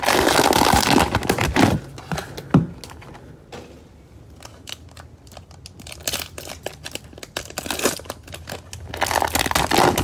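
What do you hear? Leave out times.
Cellophane wrapper of a Prizm baseball cello pack crinkling and tearing as it is ripped open by hand, in several bursts.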